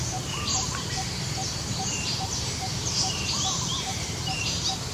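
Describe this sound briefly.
Birds chirping and twittering on and on, over a fast, even run of low pips and a low background hum.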